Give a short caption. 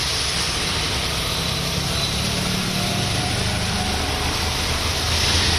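Road traffic in the rain.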